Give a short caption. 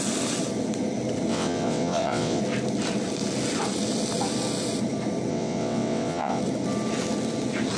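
Burger buns sizzling steadily in a nonstick frying pan over low heat, toasting to dry out buns that were moistened with water, while a wooden spatula presses and shifts them. A few sharp knocks of the spatula against the pan.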